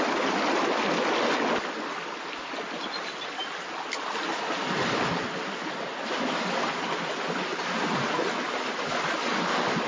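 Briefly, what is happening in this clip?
River current running over a rippled, stony bed.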